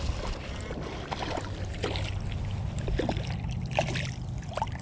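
Northern pike thrashing in shallow water at the bank as it is landed: a run of irregular splashes and sloshes, over a low rumble of wind on the microphone.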